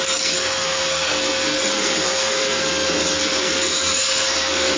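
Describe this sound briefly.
Canister vacuum cleaner running, a steady motor whine over the rush of suction, as its bare metal wand is swept over a wooden floor sucking up small bits of debris.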